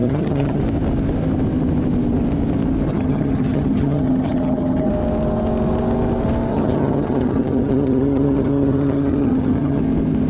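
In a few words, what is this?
motor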